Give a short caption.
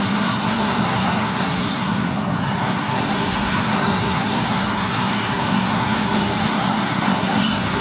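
Honda riding lawn tractor's two-cylinder liquid-cooled engine running steadily as the tractor drives along, a constant even engine note.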